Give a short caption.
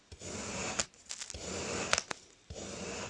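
Kinetic sand being sliced with a flat blade, one thin slice after another.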